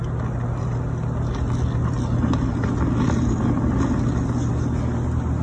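Steady low roar and hum of a metal-melting furnace running close by, swelling a little around two and a half seconds in.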